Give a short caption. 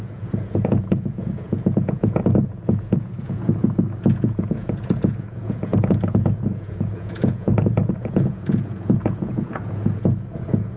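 TTC subway train running on open-air track: a steady low rumble of the wheels and running gear with frequent irregular clacks and knocks as the wheels cross rail joints and switches.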